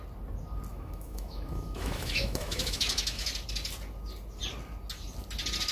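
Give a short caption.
Eurasian tree sparrows giving a few short chirps.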